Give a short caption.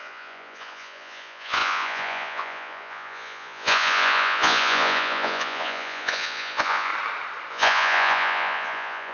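Ice hockey pucks being shot with sticks in a large rink: about ten sharp cracks of stick on puck and puck against the boards, each ringing out in the hall.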